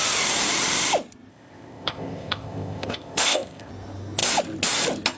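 Pneumatic air ratchet running down the crankshaft bolt on a lawn tractor's engine. One long run of about a second comes first, then light clicks and three short bursts later on as the bolt is snugged tight.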